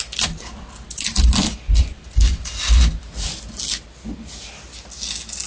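Adhesive tape being peeled off a wooden board: faint short tearing rips and crackles, then a longer stretch of peeling near the end.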